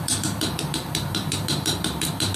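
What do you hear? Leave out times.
Metal palette knife mixing thick acrylic paint on a board.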